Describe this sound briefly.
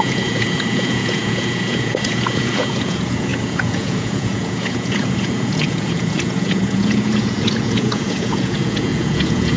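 Pit bull lapping at the running stream of a stainless-steel drinking fountain: many small wet tongue clicks over the steady trickle of water.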